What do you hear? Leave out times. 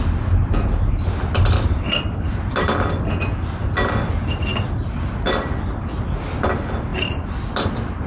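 Chopsticks clicking and tapping against plates and a small plastic container as small snack pieces are picked up and dropped in.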